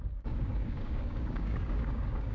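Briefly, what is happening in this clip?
Wind buffeting the handlebar camera's microphone along with tyre rumble from a mountain bike on a dirt trail.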